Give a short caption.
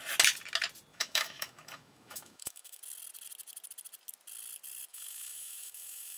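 Steel hand file scraping across the flat of a steel knife blade held in a vise, draw-filing it smooth: repeated rasping strokes.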